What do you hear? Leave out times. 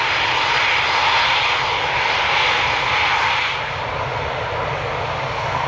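Eurofighter Typhoon jet fighters taxiing, their twin EJ200 turbofans running with a loud, steady, high-pitched whine over a jet rumble.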